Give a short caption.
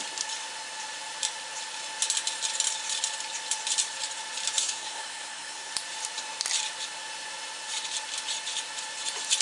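Hands working on a sheet-metal fluorescent light fixture and its wiring.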